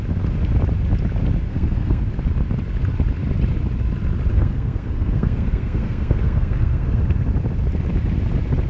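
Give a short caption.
Wind buffeting the microphone of a camera carried in flight on a tandem paramotor: a steady, loud, low rush of air noise.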